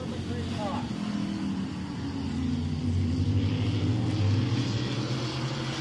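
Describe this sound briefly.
A pack of E-mod (modified) race cars running laps at speed.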